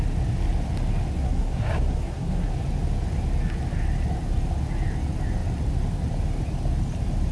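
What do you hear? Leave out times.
Wind buffeting the microphone as a steady low rumble on open water.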